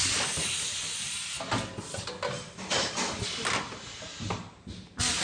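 Automatic tube filling and sealing machine running: a loud hiss of air starts suddenly and fades over about a second, a few clicks and knocks of the mechanism follow, and another hiss starts near the end.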